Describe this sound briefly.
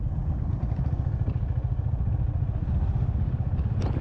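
Motorcycle on the move, its engine running steadily under a heavy low rumble of wind.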